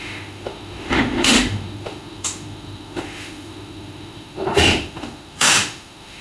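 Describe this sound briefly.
Hard plastic clunks and knocks as the Philips Avent steamer-blender's jar is handled, flipped over and seated on its base: a few separate knocks.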